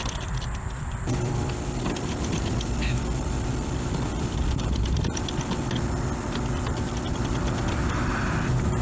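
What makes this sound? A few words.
metal panel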